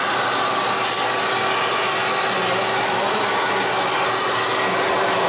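Vacuum cleaner running steadily, a hiss with a faint steady whine, its nozzle worked around inside a Diablo disk drive to clear out dust.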